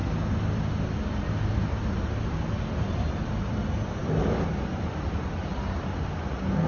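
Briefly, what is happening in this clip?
Ship's engines droning steadily, a constant low hum heard on the ferry's enclosed vehicle deck.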